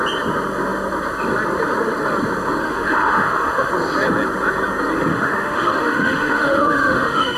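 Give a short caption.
Crowd of spectators chattering together along a street, a steady hubbub with no single voice standing out. Several short high tones break through it at intervals.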